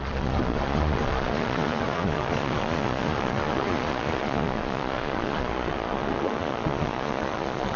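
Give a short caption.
River rapids rushing and splashing around an open canoe, with wind buffeting the microphone in low thumps.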